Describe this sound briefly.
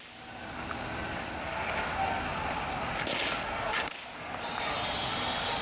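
Two softball curveball pitches: each time a brief rush of noise at the windmill delivery.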